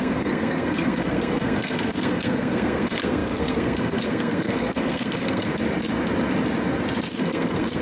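A plastic snack wrapper crinkling and crackling as it is torn open by hand, in short bursts of sharp crackles over steady background noise.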